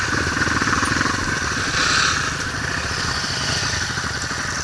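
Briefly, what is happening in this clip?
Dirt bike engine idling with an even, rapid beat, growing gradually fainter.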